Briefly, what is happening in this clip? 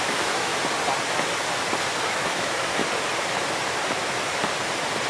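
Steady, even rushing hiss of outdoor background noise, with a few faint light taps now and then.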